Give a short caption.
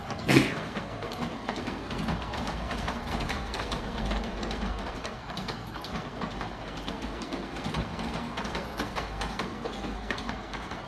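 Toy train running around its floor track, its wheels clicking rapidly and steadily over the rails and joints with a steady mechanical hum underneath.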